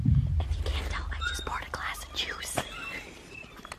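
Hushed whispered talk between people. A deep, loud sound at the very start fades within the first second.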